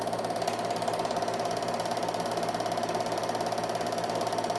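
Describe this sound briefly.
Home-movie film projector running: a steady mechanical whirr and clatter from the motor and film-advance mechanism, with a constant hum.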